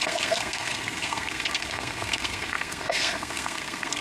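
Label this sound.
frying pan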